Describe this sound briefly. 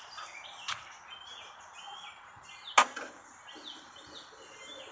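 Small birds chirping over faint background noise, with a few sharp clicks.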